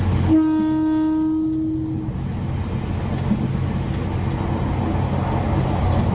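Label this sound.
train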